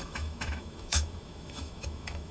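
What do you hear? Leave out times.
Small sharp taps and clicks as a pin is tapped into the spring mechanism of an antique powder flask.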